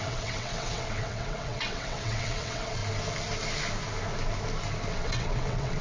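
Wooden spatula stirring and scraping chicken fry in a metal kadai, with a few sharp taps of the spatula against the pan, over a steady low hum.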